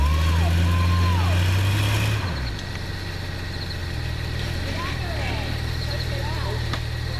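Tractor engine revving up and running hard for about three seconds, then dropping back to a steady idle, with people calling out over it.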